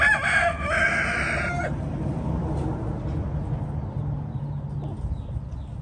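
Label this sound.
rooster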